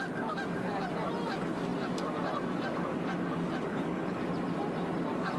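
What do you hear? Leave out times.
A continuous chorus of many overlapping, wavering bird calls over a steady low hum.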